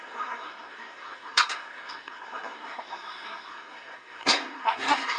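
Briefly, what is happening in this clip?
Domestic geese honking several times over yard ambience.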